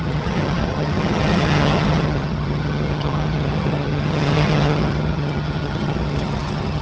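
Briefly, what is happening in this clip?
Hummer H2's V8 engine running at low speed, swelling in several surges of throttle as the truck crawls over a pile of rocks.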